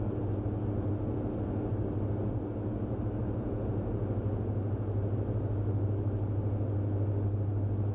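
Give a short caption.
Steady in-flight drone of the Diamond DA42 NG's two turbo-diesel engines and propellers at cruise, heard inside the cockpit as a strong low hum under a broad, even rush of noise.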